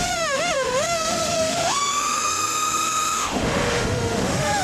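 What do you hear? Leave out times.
FPV racing quadcopter's Cobra 2204 2300kv brushless motors spinning 5x4x3 tri-blade props.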